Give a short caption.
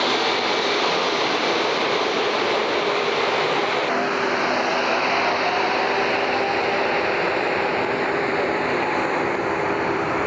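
Turbofan engines of a taxiing Embraer E190-E2 (Pratt & Whitney PW1900G geared turbofans): a steady jet rush with a held whine.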